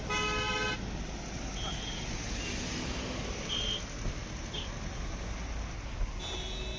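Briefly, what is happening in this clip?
Car horns honking in a series of short toots.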